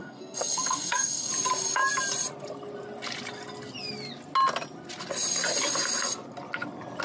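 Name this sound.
dishwashing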